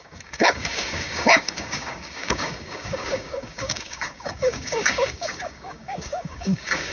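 Himalayan sheepdog puppy giving two short, sharp yaps about a second in, then a run of soft, rising-and-falling whimpers.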